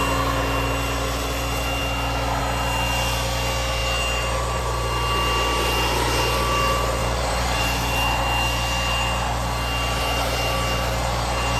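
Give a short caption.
Turbine engine of a 700-size RC helicopter running at flight power, a steady high whine over the rush of the main rotor, as the helicopter lifts off and climbs away.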